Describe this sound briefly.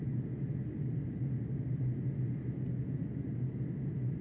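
Steady cabin drone of an Airbus A330-900neo heard from a window seat: its Rolls-Royce Trent 7000 engines and the airflow make a deep, even rumble with a low hum.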